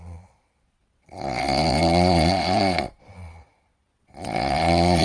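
French bulldog asleep and snoring: two long snores about a second apart, with faint breaths between them.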